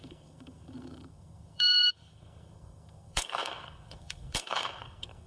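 A shot timer's start beep, then shots from a Canik Elite 9mm pistol, each followed by a ringing tail. The beep comes about two seconds in and lasts a moment; the shots follow about a second apart, three in all, the last right at the end.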